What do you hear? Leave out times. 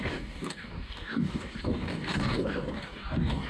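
Water slapping and thudding irregularly against a small boat's hull, with wind on the microphone.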